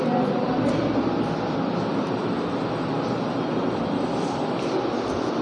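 Steady rushing background noise with no speech, with a whiteboard duster rubbing across the board at the start.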